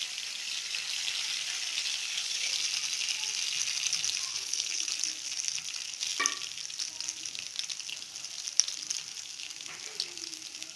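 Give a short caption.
Metal ladle knocking and scraping against an aluminium pot several times.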